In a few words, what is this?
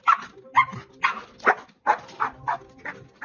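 dog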